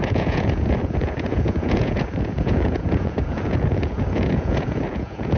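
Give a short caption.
Strong wind buffeting the microphone: a loud, continuous low rumble broken by irregular gusts.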